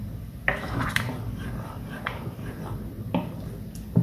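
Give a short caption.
Plastic ladle stirring a thick cornstarch sauce in a stainless steel pot, with irregular soft knocks and scrapes against the pot.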